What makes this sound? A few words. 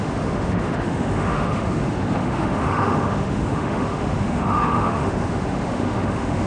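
crow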